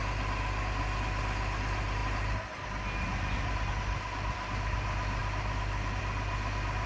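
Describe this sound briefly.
Heavy truck's diesel engine idling steadily.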